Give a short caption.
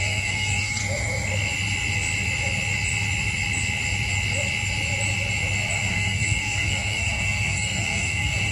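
Steady chorus of forest insects: continuous high-pitched droning at a couple of pitches, with a faster pulsing layer higher up, over a low background hum.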